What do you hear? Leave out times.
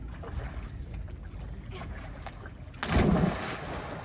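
A person jumping off a concrete pier into the sea.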